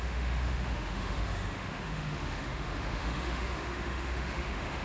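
Road traffic passing on a city street: a steady low rumble of car engines and tyres, loudest in the first second and a half.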